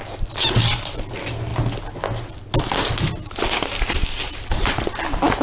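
Clear plastic shrink wrap crinkling and tearing as it is pulled off a boxed canvas by hand, in irregular crackles with a few sharper, louder ones.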